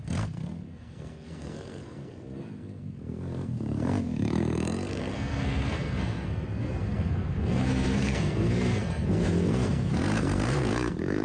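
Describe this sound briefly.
Racing ATV (quad) engines revving hard and shifting up and down as the quads climb a hill, passing one after another; each pass swells and fades, with several in a row.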